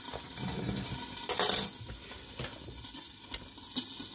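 Chicken sizzling in a lidded frying pan on low heat, a steady faint hiss. A short, louder handling noise comes about one and a half seconds in.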